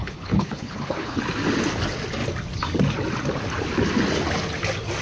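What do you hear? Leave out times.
Outrigger canoe paddle strokes in a paddling tank.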